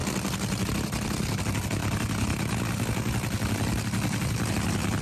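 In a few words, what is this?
dragster engine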